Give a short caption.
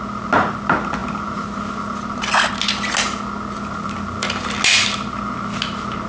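Zuru X-Shot MK3 toy dart blaster firing, its spring mechanism releasing with sharp plastic snaps.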